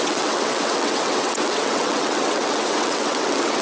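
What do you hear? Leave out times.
A steady hiss like rain, with faint scattered ticks.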